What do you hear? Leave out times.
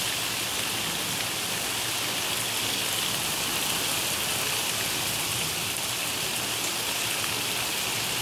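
Heavy rain falling steadily, with a few brief sharper ticks of drops here and there.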